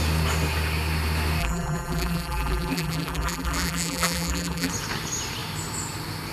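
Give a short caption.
Outdoor ambience: a steady low hum.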